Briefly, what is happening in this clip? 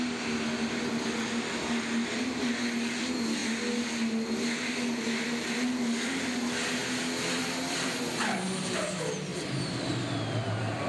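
Turbocharged diesel engine of a Prostock pulling tractor running flat out under load on a full pull.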